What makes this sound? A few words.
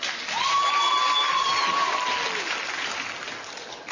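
audience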